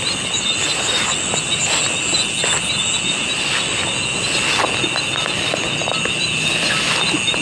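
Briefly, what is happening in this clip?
Night-time insect chorus: a steady high trill throughout.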